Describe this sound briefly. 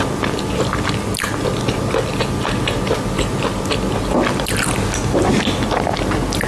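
Close-miked chewing of a soft white-bread chicken-mayonnaise sandwich: a continuous run of short, wet mouth clicks and smacks.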